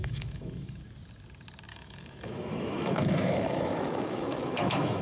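A knock at the start, then from about halfway skateboard wheels rolling with a rough rumble over the ramp and asphalt, with two sharper knocks from the board.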